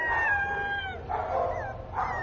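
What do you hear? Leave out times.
Pinscher puppy whining and crying over and over: drawn-out, falling whimpers mixed with short sharp yips. This is the distress crying of a puppy missing its mother.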